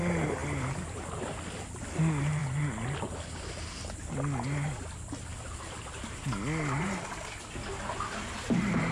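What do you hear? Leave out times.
Kayak paddle strokes: the blade splashing into the water and water trickling and dripping off it, with faint voices now and then.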